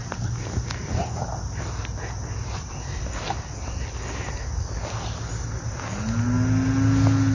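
A cow mooing once: a single long call near the end that rises, holds and falls, over a steady low hum.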